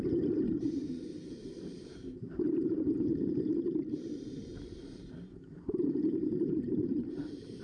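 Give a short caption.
Scuba diver breathing through a regulator underwater: a short hiss on each inhale.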